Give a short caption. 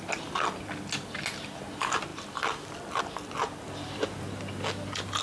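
Close-up eating sounds: irregular crisp crunches and chewing as mouthfuls of food and raw vegetables are bitten and chewed.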